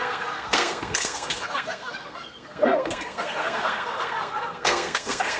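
Sledgehammer striking the metal spreader bar of an aluminium stepladder to break it off: two sharp metallic hits, about half a second in and near the end. Audience laughter in between.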